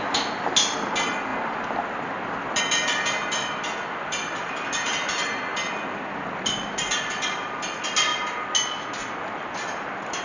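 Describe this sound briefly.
Irregular sharp clicks and light ringing taps over a steady low hiss.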